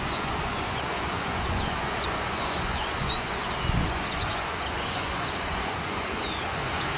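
Boeing 737-400's CFM56-3 jet engines running at low taxi power, a steady distant hiss and rumble, while small birds chirp over it. A few brief low thumps of wind hit the microphone, one right at the start and one about three and a half seconds in.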